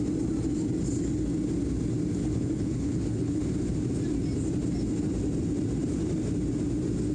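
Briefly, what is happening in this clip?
Steady jet engine drone and rushing air heard inside an airliner cabin as it climbs out after takeoff. The sound is loud and even, mostly a low hum.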